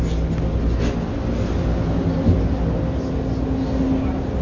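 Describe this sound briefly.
Bombardier T1 subway train running on the track, heard from inside the car: a steady low rumble with a constant electric hum.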